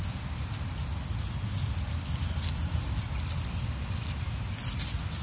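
Light patter and crackle of footsteps in dry leaves and grass, a few faint clicks at a time, over a steady low rumble.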